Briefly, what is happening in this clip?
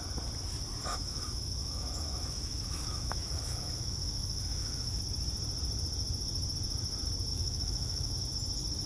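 Steady, high-pitched chorus of trilling insects, unbroken throughout, over a low steady rumble.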